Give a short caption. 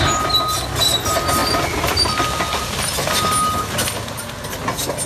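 Large Caterpillar crawler bulldozer clearing brush: the diesel engine runs under load while the steel tracks clank and squeak.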